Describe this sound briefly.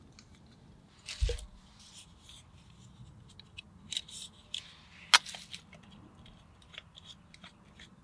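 Hands unpacking and assembling a Jetboil Flash camp stove.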